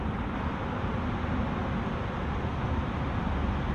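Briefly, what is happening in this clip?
Steady rushing noise of a fast-flowing, storm-swollen brook mixed with road traffic.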